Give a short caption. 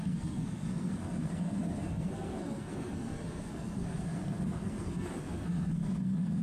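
Inside a moving Intercity passenger train: steady running rumble and rattle of the carriage.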